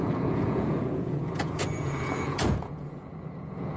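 KAMAZ truck's diesel engine idling, heard from inside the cab as a steady low hum. Two small clicks come about one and a half seconds in, then a loud single thump about two and a half seconds in, after which the hum is quieter.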